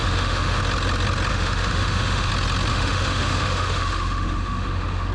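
Ford 7.3-litre V8 diesel engine idling steadily, heard from under the truck: a low, even rumble with a faint steady whine above it.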